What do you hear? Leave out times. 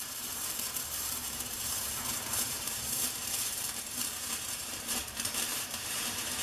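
MIG welding arc laying a weld on steel rectangular tubing.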